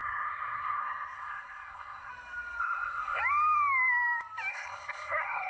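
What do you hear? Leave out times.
Golden retriever puppy howling.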